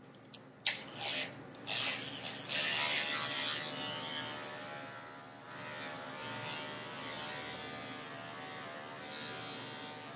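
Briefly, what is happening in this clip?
Electric dog grooming clippers fitted with a #10 blade.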